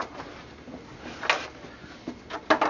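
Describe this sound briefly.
An irregular string of sharp clicks and knocks as a door is unlocked with keys, its handle worked and the door opened.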